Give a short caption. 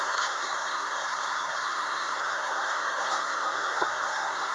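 Steady hum and hiss inside a ThyssenKrupp hydraulic elevator car during travel, with distant voices from the surrounding store and a few light clicks.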